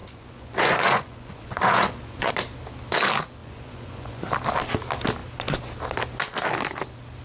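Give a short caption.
A plastic toy train and playset being handled and moved by hand: a dozen or so short, irregular bursts of clattering and scraping, over a low steady hum.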